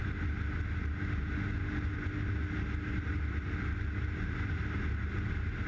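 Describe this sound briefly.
Turbocharged Subaru EA81 engine direct-driving a three-blade Warp Drive propeller, heard as a steady drone from inside the Dragonfly's cockpit in flight.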